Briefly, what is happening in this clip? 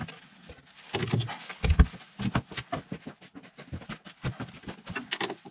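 Hand tools knocking and scraping against the underside of a mini-excavator, in short irregular clanks.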